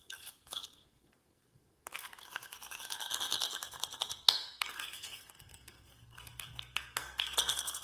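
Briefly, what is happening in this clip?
A thin metal spatula scraping and scratching pressed pink makeup powder out of a small plastic compact, in two long stretches of fast, gritty strokes. Before the scraping there are a few separate sharp clicks and taps.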